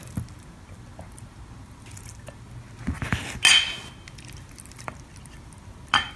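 Ceramic dishes clinking twice, each a sharp clink with a brief ring: the louder one about three seconds in, the other near the end. Between them are faint soft handling sounds as chopped raw beef is scraped from a plate into a bowl.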